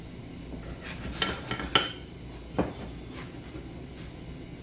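Kitchen knife cutting a grilled quesadilla on a ceramic plate, the blade clicking against the plate a few times, in a cluster about one and a half seconds in and once more near the three-second mark.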